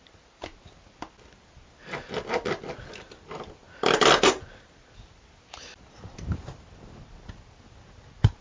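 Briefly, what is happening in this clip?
Thick plastic case being cut by hand tools.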